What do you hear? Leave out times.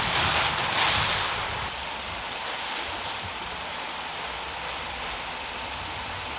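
Steady rain.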